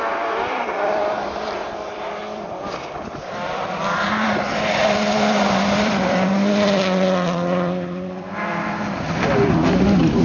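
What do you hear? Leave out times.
Rally car engines revving hard, their pitch climbing and dropping with the throttle and gear changes as the cars pass at speed.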